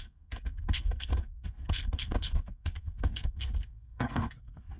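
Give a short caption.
Hand screwdriver working the screws of a Holley four-barrel carburettor.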